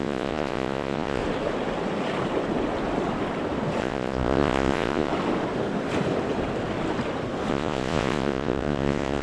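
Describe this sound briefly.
Small stream running fast and high with snowmelt: a steady rush of water.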